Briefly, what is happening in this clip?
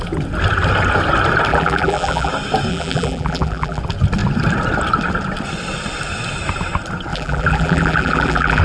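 Scuba regulator breathing and exhaled bubbles, muffled underwater through the camera housing.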